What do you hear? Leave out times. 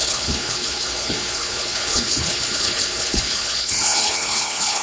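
DeWalt Powershop radial arm saw running, its blade crosscutting a bundle of cherry and oak 2x2s.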